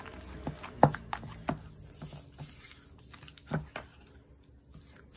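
A spatula stirring a thick egg-yolk mixture in a stainless steel bowl, with irregular clicks and knocks as it hits the metal, the loudest about half a second in.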